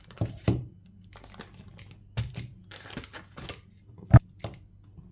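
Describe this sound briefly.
Butter's paper wrapper crinkling and rustling as a block of butter is cut with a knife and lifted off the paper.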